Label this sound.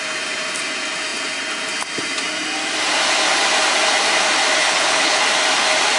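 machine noise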